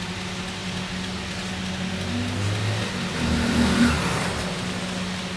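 A motor vehicle passes by, building to a peak about three and a half seconds in and then fading, over a steady low electrical hum.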